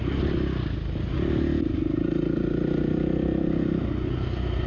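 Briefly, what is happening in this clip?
KTM EXC four-stroke single-cylinder enduro bike engine running as the bike is ridden along a dirt trail, its pitch rising and falling with the throttle.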